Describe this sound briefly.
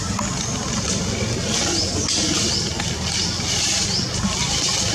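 Dry leaves rustling and crackling as a baby monkey handles a dry leaf against its mother.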